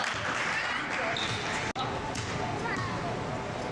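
Voices and shouts from a gym crowd in a large hall as a basketball drops through the hoop. After that comes a basketball bouncing on the court floor: a few sharp, separate bounces.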